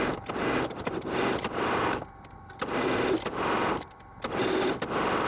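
Metal lathe turning an internal thread slowly with a hand-ground threading tool. The machine runs in three spells of one to two seconds, stopping briefly between them, with a steady high whine under each run.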